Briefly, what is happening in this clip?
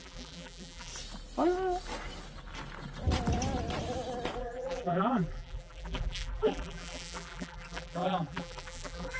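People's voices talking and calling out, some sounds drawn out on a held pitch, with scattered sharp knocks.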